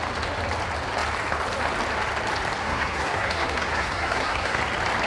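Audience applauding: a steady, continuous round of clapping.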